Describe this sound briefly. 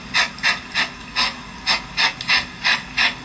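Hedgehog huffing and puffing.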